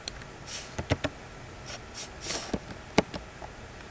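Computer mouse clicking: several short sharp clicks, the loudest about three seconds in, over faint room hiss.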